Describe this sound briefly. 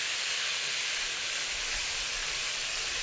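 Flour-dusted fish pieces frying in hot oil in a wok, a steady loud sizzle.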